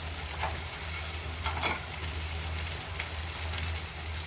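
Food sizzling in a hot frying pan, with a couple of brief scrapes of a utensil stirring it, over a steady low hum.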